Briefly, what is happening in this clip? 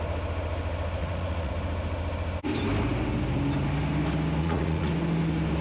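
John Deere 4620's six-cylinder diesel engine idling steadily.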